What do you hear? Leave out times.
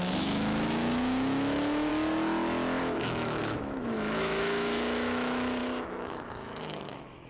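Ford Mustang GT's V8 roaring under hard acceleration.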